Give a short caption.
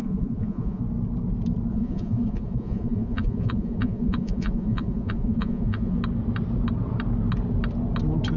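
Car engine and tyre rumble heard from inside the cabin, growing steadily louder as the car accelerates up a slip road onto a dual carriageway. Early on, a run of regular quick clicks from the turn indicator.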